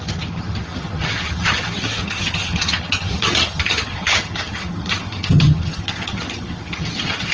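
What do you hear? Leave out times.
Irregular clicks, crackles and light knocks of canoe-building materials being handled and worked.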